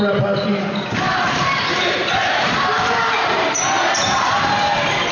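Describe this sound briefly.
Basketball being dribbled on a gym floor under the steady noise of a large crowd echoing in a high school gymnasium.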